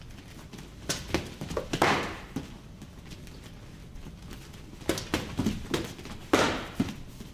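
Gloved punches and shin-guarded kicks landing on a training partner's double forearm block. They come in two quick flurries of several hits, the second a few seconds after the first, each ending in a louder, longer hit.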